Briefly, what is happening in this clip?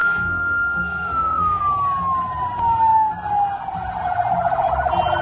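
Vehicle siren: a held high wail that slides down in pitch.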